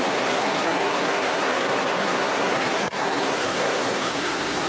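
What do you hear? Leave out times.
River whitewater rapids rushing in a loud, steady wash of churning water.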